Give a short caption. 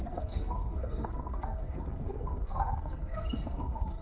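Steady low rumble of an auto-rickshaw's engine and tyres on the move, heard from the passenger seat, with scattered light clinks and rattles.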